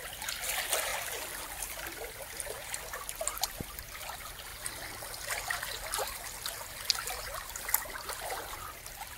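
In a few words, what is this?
water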